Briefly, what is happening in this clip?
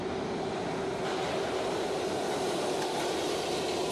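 R68 subway train rolling into the station and slowing down, its wheels rumbling loudly on the rails.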